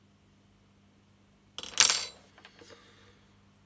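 A sudden, loud clatter about two seconds in, then a few light clicks. Hard phone parts are being handled at the bench as the replacement screen is fitted back into the Samsung 3510's housing.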